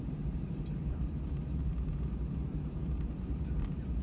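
Airbus A320's CFM56 turbofan engines running at taxi power, heard inside the cabin from a window seat over the wing: a steady low rumble.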